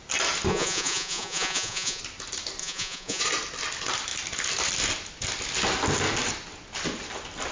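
Hands handling the parts of a robot mower's RTK antenna mounting kit: irregular rustling with a few light knocks.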